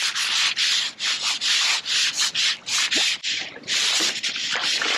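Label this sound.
rubbing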